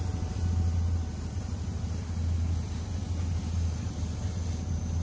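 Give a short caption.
Laser cutting machine running as it cuts MDF: a steady mechanical hum from its fans, air assist and head motors.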